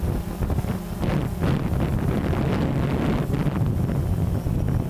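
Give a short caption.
DJI Phantom quadcopter's motors and propellers buzzing in flight, heard from on board, with heavy wind buffeting on the microphone.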